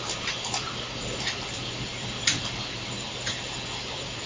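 Computer mouse clicking: light, irregular ticks, roughly one every half second, over a faint steady hum, while a web page is scrolled.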